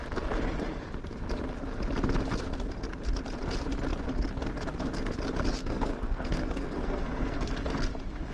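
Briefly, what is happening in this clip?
Mountain bike being ridden down a rocky dirt singletrack: steady tyre noise over dirt and loose rocks, with the bike rattling and clicking over the bumps.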